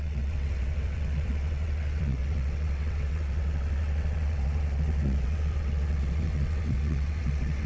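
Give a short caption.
1987 Chevrolet C20 pickup engine idling steadily.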